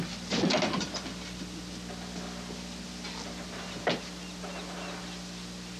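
Steady low hum with faint room sounds: a brief patter of small clicks and rustle about half a second in, and a single sharp knock about four seconds in.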